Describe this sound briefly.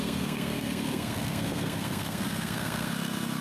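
Motorcycle engine running while riding, its note dropping and picking up again several times with the throttle. Rushing wind noise on the microphone sits over it.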